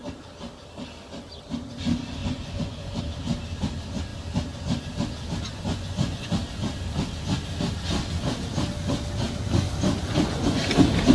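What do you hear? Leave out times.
Narrow-gauge steam locomotive 99 2322-8 chuffing as it approaches and passes, with hiss of steam.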